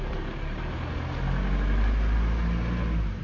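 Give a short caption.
Claas Arion 610's 6.8-litre six-cylinder diesel engine running steadily.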